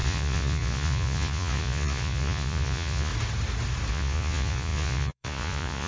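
Steel wheels of a pedal rail bike rolling along the rails through a tunnel: a steady low rumble with hiss. The sound drops out for an instant about five seconds in.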